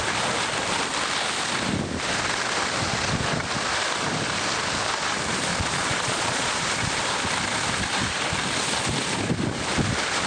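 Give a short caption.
Wind buffeting the microphone: a steady, loud rushing noise with a fluttering low rumble underneath.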